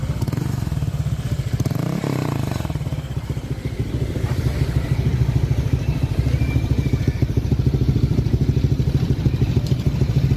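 Honda Vario 125 scooter's single-cylinder engine idling through an aftermarket CMS exhaust, a steady, low, fast pulsing. It gets a little louder from about five seconds in.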